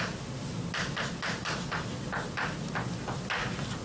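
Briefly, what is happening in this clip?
Chalk tapping and clicking on a blackboard while writing.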